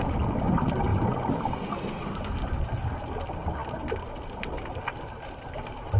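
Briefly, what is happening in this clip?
Scuba regulator breathing heard underwater.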